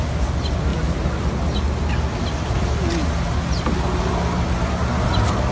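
Small birds chirping with short high calls, and a dove cooing once about two and a half seconds in, over a steady low hum.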